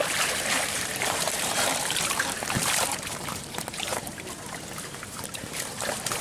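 Shallow pond water splashing and sloshing as a fine-mesh seine net is hauled up through it. The splashing is loudest about three seconds in, then eases off.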